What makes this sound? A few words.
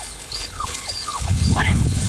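dog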